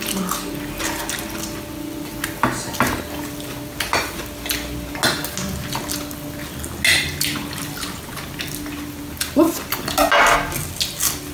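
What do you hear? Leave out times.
Knife and fork clinking and scraping on a plate, a dozen or so scattered short clicks.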